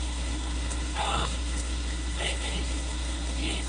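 Steady low electrical mains hum, with a few faint snatches of voice a little after half a second in and twice more later.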